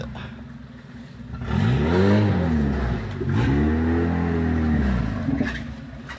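Old Jeep's engine working under load on a muddy rutted off-road climb. It revs up and back down in two surges, the second longer, with lower running between and another rev starting near the end.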